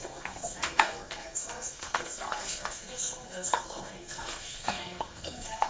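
Indistinct background talk, a voice too muffled for its words to be made out, coming and going in short phrases.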